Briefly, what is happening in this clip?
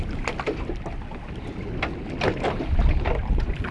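A small golden dorado thrashing and splashing at the surface beside the boat as it is brought in on the line, over wind rumbling on the microphone.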